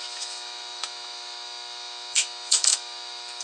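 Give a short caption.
Steady electrical hum made of several steady tones.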